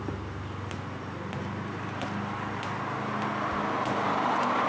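A steady low hum with light clicks about every two-thirds of a second, and a vehicle going by, its rush of noise swelling near the end.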